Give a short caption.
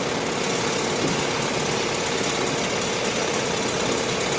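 Water rushing and foaming over stones, a steady roar with a constant hum running under it.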